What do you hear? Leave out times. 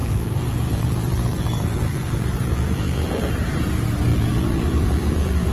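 Riding noise from a two-wheeler moving through city traffic: a steady low engine rumble mixed with wind buffeting the microphone and the sound of surrounding traffic.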